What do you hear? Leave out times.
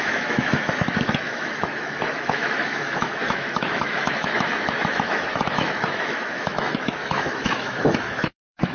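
Gunfire in the field: many sharp cracks in quick succession over a noisy background.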